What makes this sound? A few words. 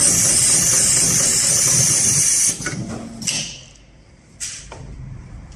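sewing machine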